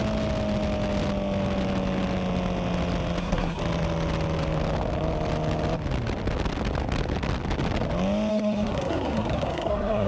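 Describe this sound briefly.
Kawasaki ZX-10R four-cylinder engine running in first gear, its revs rising and falling slowly with the throttle.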